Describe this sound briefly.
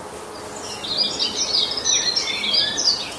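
Small songbirds calling.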